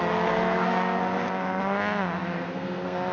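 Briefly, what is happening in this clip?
Pre-war racing car engine running hard at high revs as the car passes.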